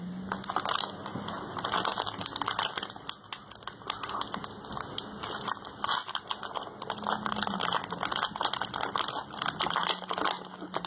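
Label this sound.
candy wrapper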